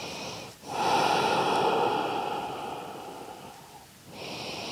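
A person breathing slowly and audibly while holding a forward fold: a short in-breath, then a longer, louder out-breath that fades away over about three seconds, then another in-breath near the end.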